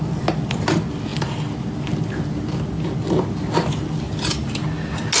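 Metal offset spatula scraping and ticking faintly against an aluminum tube cake pan as it is run around the center tube to loosen an angel food cake. A louder clatter comes near the end.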